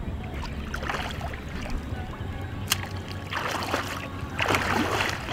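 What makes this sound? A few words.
water splashing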